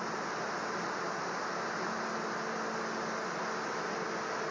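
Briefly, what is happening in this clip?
Large fan of a corn dryer running steadily: a loud, even rush of air with a steady low hum.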